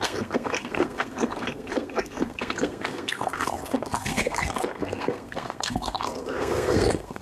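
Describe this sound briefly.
Close-miked eating sounds: chewing and crunching on mala soup ingredients.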